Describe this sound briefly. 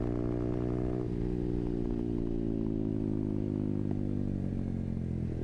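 Yamaha R15M's single-cylinder engine through an SC Project aftermarket exhaust, ridden hard: the engine note climbs and falls again and again, broken by short sudden dips at the gear changes.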